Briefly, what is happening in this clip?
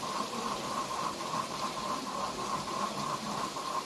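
Frogs (kodok ngorek) calling in a chorus: a continuous, rapidly pulsing trill held at one pitch, over a steady hiss.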